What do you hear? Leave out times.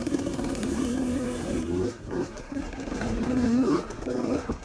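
Enduro dirt bike engine revving up and down in repeated short bursts of throttle, with dips between bursts, as it climbs a rocky creek bed. Clatter and knocks from the bike over the rocks come through.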